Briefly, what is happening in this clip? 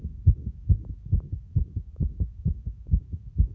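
Fast human heartbeat recorded over the cardiac apex of the chest: a rapid, regular run of low, dull thuds, beat after beat.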